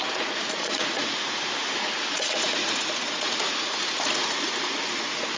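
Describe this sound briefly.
Scattered clicks and taps against a clear plastic jar over a steady background hiss.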